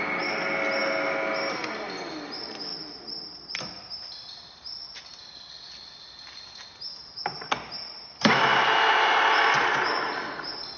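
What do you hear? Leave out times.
Donau DR 28 Z radial drilling machine's spindle gearbox running steadily.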